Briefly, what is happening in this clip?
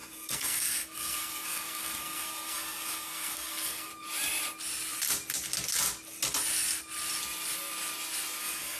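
LEGO Spike Prime robot motors whirring steadily as the Rubik's Cube solver works the cube.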